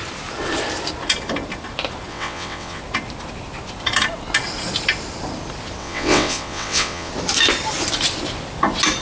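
Metal hand tools clicking and clinking as a nut is started and turned onto a front suspension mounting bolt: separate clicks every second or so, with a quick run of three near the end.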